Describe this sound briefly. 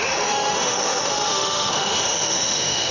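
Small battery fan motor of a Bluey Dance Mode bubble machine whirring in about six separate runs.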